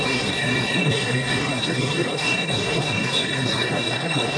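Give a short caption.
Hanging brass temple bells rung rapidly and without pause by hand, making a loud, unbroken clanging with steady ringing tones over it.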